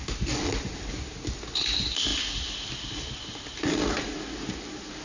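Handling noises from a sculpture of small triangular panels on a wire frame: scattered light clicks and rustles, with a louder crinkling clink about two seconds in that rings on briefly, and another rustle about four seconds in.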